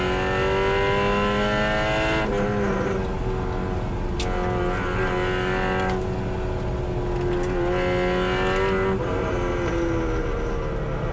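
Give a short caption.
Car engine heard from inside the cabin, driven hard on a tight track. Its pitch climbs under acceleration and drops sharply several times at gear changes and lifts for corners.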